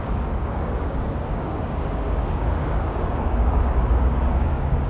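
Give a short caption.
A car driving through city traffic, with steady road and engine noise heaviest in the low rumble.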